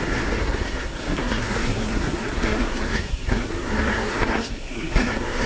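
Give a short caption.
Mountain bike descending a dirt trail at speed: a continuous rumble of tyres and wind on the camera microphone, with frequent short knocks and rattles as the bike goes over bumps.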